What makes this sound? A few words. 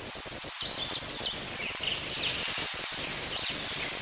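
bird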